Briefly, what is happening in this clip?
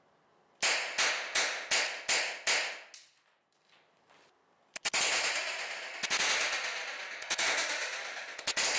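Mateja-Start Shotgum revolver firing 10 mm rubber bullets launched by 6 mm blanks.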